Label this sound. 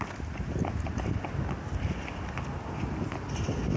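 footsteps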